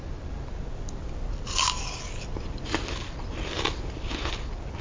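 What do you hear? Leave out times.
Biting into crisp apple slices.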